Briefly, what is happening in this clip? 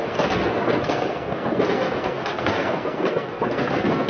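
Aerial fireworks bursting in a dense, unbroken barrage of overlapping bangs and crackle.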